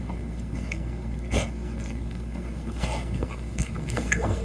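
A poodle eating pieces of meat from a plate: faint, scattered chewing and crunching clicks, the clearest about one and a half seconds in.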